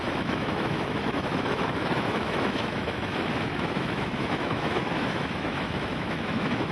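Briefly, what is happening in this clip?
Hurricane-force wind blowing across the microphone: a loud, steady rush of wind noise, rising in gusts now and then.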